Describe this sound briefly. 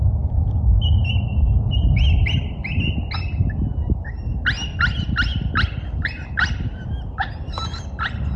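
Coyotes yipping and howling.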